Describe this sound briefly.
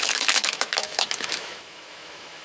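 Plastic toy cars and trailers cracking and snapping as a car tyre rolls over and crushes them, in two long bursts of dense crackling.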